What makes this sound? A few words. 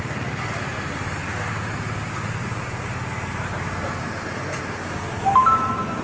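traffic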